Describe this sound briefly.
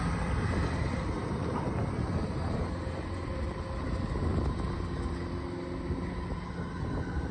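Kubota DC-105X rice combine harvester's diesel engine running steadily as the machine travels on its crawler tracks through mud.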